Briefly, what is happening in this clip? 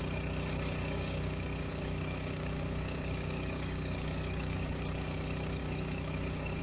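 An engine running steadily at a constant idle, unchanging throughout.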